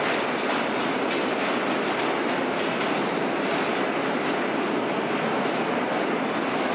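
Vintage R1/R4/R7/R9 "Arnine" subway train running through an underground station: a steady loud rumble with wheels clacking over rail joints about two to three times a second. The clacks thin out about three seconds in as the last car passes and the train heads into the tunnel.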